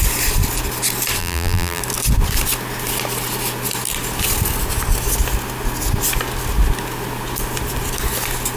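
A sheet of paper being folded and creased by hand in origami: scattered crinkles and rustles with a few soft low knocks from handling, the strongest about two and a half seconds in.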